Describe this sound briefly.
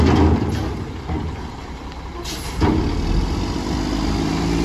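Mack MR front-loader garbage truck's diesel engine revving hard in repeated surges, with several sharp bangs and clanks between them.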